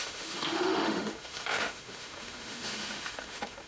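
Sublimation ink bottle draining into the cyan tank of an Epson ET-3760 EcoTank printer, a faint bubbling that is the sign the ink is flowing in and the tank is filling. It is louder with a couple of sharper pops in the first two seconds, then fades.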